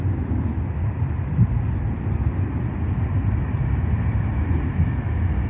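Low, steady rumble of a distant passing vehicle, slowly building, with a small bird giving faint high, descending chirps a few times.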